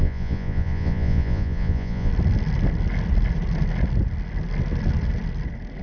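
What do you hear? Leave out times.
Wind noise over the microphone of a handlebar camera on a moving road bike, a heavy uneven rumble with road noise beneath.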